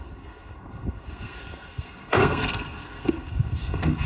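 The bonnet of a Peugeot Boxer van slammed shut once, loudly, about two and a half seconds in, followed by a few light clicks.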